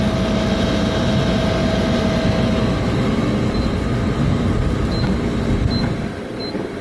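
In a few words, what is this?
vending machine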